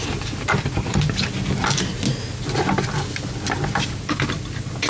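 Hands handling a plastic RC transmitter case, making irregular light clicks and taps.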